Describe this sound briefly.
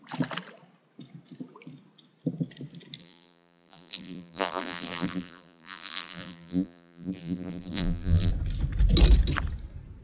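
Knocks, scrapes and water sloshing as a perch is reeled in on a spinning rod and lifted into an inflatable canoe.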